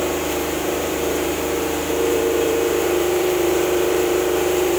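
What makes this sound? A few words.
diesel generator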